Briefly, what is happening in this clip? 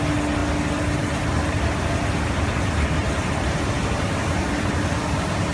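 Steady machinery noise of a running industrial belt cooking line with gas oven and steam tunnel: an even rushing noise with a faint hum that comes and goes.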